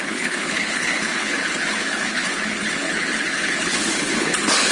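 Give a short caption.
A sugar cone baking and rolling machine running with steady mechanical noise.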